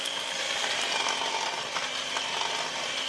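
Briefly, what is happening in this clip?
Electric hand mixer running steadily as its beaters whir through thin chocolate cake batter, with a constant motor hum and a high whine.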